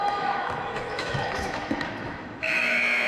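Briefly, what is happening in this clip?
Arena scoreboard buzzer sounding two long blasts.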